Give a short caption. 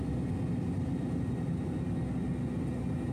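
Steady drone of an Airbus A321 in flight, heard from inside the cabin: engine and airflow noise with a constant low hum and a few steady higher tones, unchanging throughout.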